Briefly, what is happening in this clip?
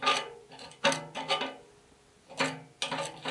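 A metal hand tool scraping against a black sheet-metal box in irregular strokes, some with a low ringing hum from the metal.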